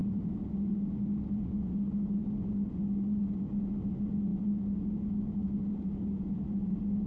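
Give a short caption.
Steady cabin drone inside a Boeing 777 taxiing on its engines, with a constant low hum running through it.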